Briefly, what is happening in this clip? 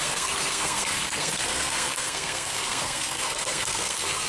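Steady sound of running water, an even rush.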